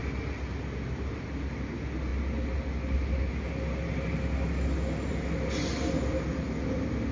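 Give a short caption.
Steady low mechanical rumble of running engines.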